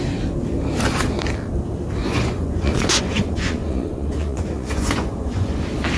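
A series of soft rustling and scuffing noises over a low room hum, loudest about three seconds in.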